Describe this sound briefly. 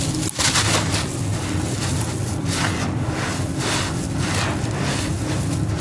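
Hands scooping and crumbling dry, gritty soil mixed with fine gravel: a continual grainy hiss and crunch as the grains pour and trickle through the fingers, with two sharp clicks along the way.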